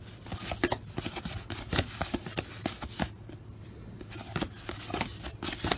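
1986 Topps cardboard baseball cards slid off a stack and flipped one by one: faint papery flicks and rustles, with a quieter pause a little past the middle.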